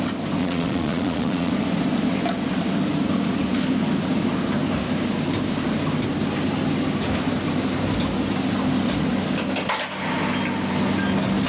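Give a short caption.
Mine shaft cage travelling in the shaft.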